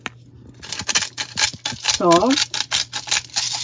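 Himalayan salt grinder being twisted over a pot of fish stew, a quick run of crisp, dry crunching clicks as the salt crystals are ground.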